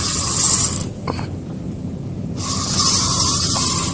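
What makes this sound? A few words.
fishing reel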